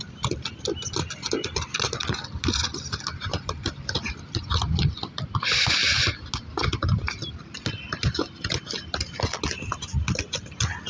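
Scattered light clicks and crunches, several a second and unevenly spaced, as people walk on dry, stubbly grass and dirt. A short hiss comes about five and a half seconds in.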